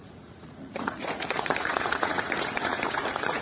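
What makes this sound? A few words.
applause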